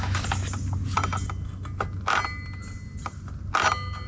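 A toothless circular saw blade, its carbide tips all knocked off, being handled: light metallic clicks, two clear ones about two and a half and nearly four seconds in, each with a short ring, amid a few fainter taps and handling noise.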